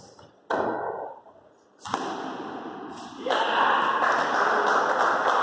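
Two sharp thuds of a cricket ball being played, about a second apart. A click about two seconds in is followed by a loud, even rushing noise that grows louder about three and a half seconds in.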